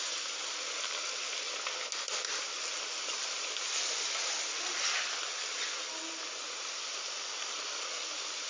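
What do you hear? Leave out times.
Steady hiss of water boiling and steaming in an open aluminium steamer pot.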